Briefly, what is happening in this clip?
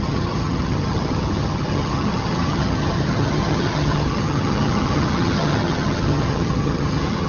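BMW accelerating hard at high speed, from about 90 to over 110 mph, heard inside the cabin: the engine pulling under heavy throttle with loud road and wind noise.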